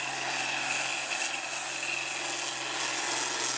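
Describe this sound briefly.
John Deere farm diesel tractor running hard under load as it pulls a weight-transfer sled.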